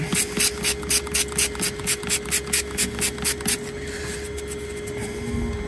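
Quick, even rubbing strokes, about four a second for close to four seconds, as a cow's hoof is scrubbed clean with a hand-held scrubber and wash.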